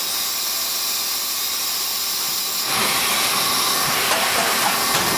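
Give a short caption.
Toyoda FA630 horizontal machining center running under power, its spindle head traversing inside the enclosure: a steady hiss with a few steady high hums and scattered clicks.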